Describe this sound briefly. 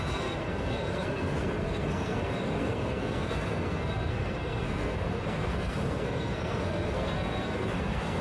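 Empty covered hopper cars of a freight train rolling past on steel rails: a steady rumble of wheels on track, with a faint high wheel squeal coming and going.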